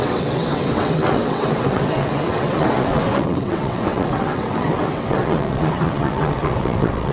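Heritage tram running along its track, heard from on board an open car: a steady running noise of wheels on the rails.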